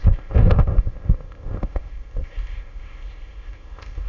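Lake trout being netted at the side of the boat: water splashing and sloshing, with a few sharp splashes in the first second and a half, then softer water noise.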